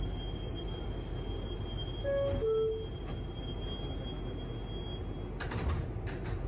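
Inside an R188 subway car: the two-note descending door chime sounds about two seconds in, and a few seconds later the sliding doors close with a couple of clunks, over the car's steady low rumble and a thin high whine.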